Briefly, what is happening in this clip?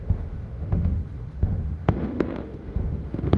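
Aerial fireworks going off: low booms.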